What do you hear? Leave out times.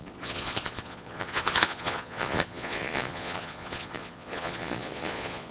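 Plastic packaging crinkling and rustling in irregular crackles as a kukri is pulled out of its wrapping by hand.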